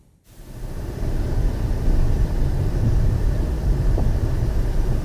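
Outdoor location sound: a steady low rumble with a faint hiss above it, starting about half a second in after a brief silence.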